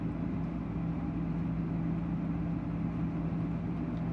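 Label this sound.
scissors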